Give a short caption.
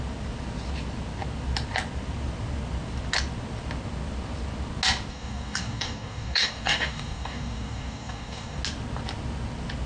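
Scattered short clicks and snaps of an airsoft Glock 17 replica's parts being handled as its slide and recoil spring assembly are fitted back onto the frame. About a dozen clicks, irregularly spaced.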